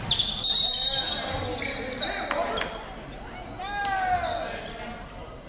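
Referee's pea whistle blown in one short blast about half a second in, stopping play for a foul. A basketball bounces on the hardwood floor, and voices call out in the gym, one rising and falling shout near the end.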